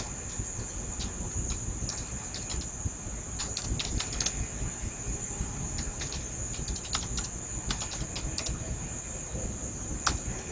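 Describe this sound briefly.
Typing on a computer keyboard: irregular runs of key clicks broken by short pauses, over a steady high-pitched whine.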